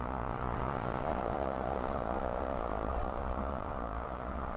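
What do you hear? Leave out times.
Car driving at highway speed.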